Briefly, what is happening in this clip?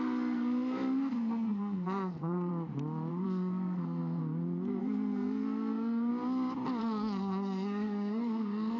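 Hatchback rally cars driven flat out on a tarmac sprint stage, one after another. The engines rev hard, drop at each gear change or lift for a corner, and climb again, with the note repeatedly sweeping up and down.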